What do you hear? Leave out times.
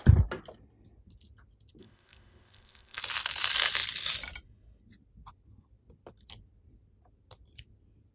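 Hands working a plastic tray of slime pieces: scattered soft clicks and taps.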